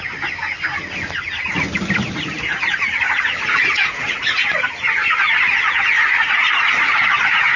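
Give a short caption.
A large flock of 25-day-old broiler chickens calling all at once, a dense chatter of many overlapping short peeps and clucks that grows louder as it goes.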